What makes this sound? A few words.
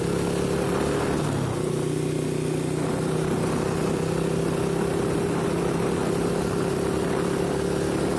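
motorcycle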